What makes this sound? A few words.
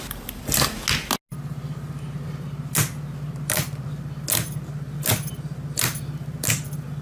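slime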